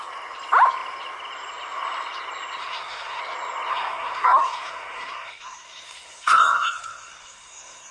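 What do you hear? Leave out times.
Indian scops owl calling.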